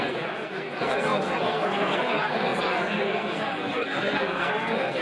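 Crowd chatter: many people talking at once, at a steady level.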